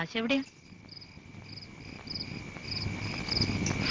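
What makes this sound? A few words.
cricket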